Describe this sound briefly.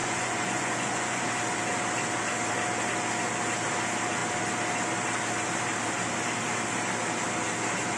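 Roller-bed sludge dewatering machine running: a steady mechanical hum with a constant mid-pitched whine as it presses sludge into cake.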